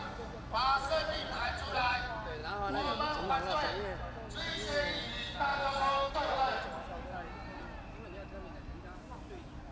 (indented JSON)
{
  "title": "Control Yuan, Taipei - labor protests",
  "date": "2012-05-01 15:20:00",
  "description": "labor protests, Sony PCM D50 + Soundman OKM II",
  "latitude": "25.05",
  "longitude": "121.52",
  "altitude": "15",
  "timezone": "Asia/Taipei"
}